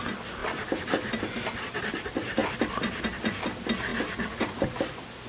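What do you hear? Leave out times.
Paper Mate Mirado Black Warrior #2/HB graphite pencil writing cursive on graph paper: a steady run of scratchy strokes of the lead on the page, with short pauses between words.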